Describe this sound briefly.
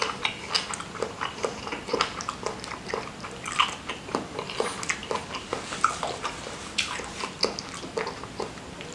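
Close-up mouth sounds of a person biting and chewing a beef tendon meatball (bakso urat).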